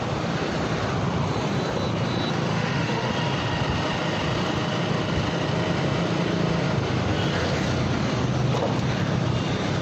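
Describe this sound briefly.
Motorcycle being ridden through street traffic: a steady engine and road noise that holds level throughout, with faint higher tones coming and going.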